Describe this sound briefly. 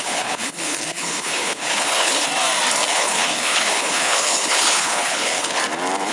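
Several motoball dirt-bike engines revving, their pitch rising and falling unevenly as the riders accelerate and ease off.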